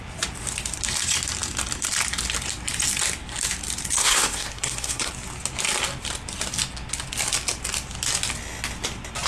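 Wrapper of a Panini Chronicles football card pack being torn open and crinkled by hand: a dense run of sharp crackles that starts about half a second in and dies down near the end.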